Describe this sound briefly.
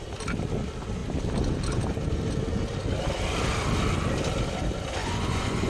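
Motorcycle engine running on the move, its pitch rising and falling with speed, under heavy wind rumble on the microphone.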